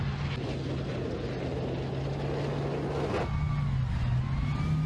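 Main battle tank driving over rough, muddy ground, its engine running with a steady low note. About three and a half seconds in the sound changes abruptly, and a thin high whine rides over the engine.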